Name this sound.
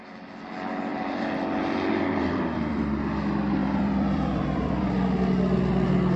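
microlight aircraft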